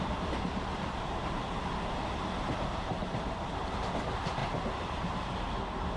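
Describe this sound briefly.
Electric multiple unit (EMU) local train running at about 90 km/h, heard from inside at its open doorway: a loud, steady rumble of wheels on rail.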